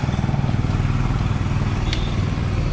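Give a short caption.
Motor vehicle engines running on the road close by, a steady low rumble.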